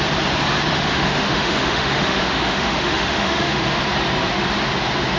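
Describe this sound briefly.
Steady drone of marine engines at speed, a low hum over wind rushing across the microphone.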